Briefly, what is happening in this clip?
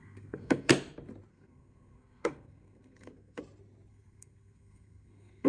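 Hard plastic fridge storage boxes and their colander baskets being handled and set down on a wooden table: a string of sharp plastic knocks and clicks.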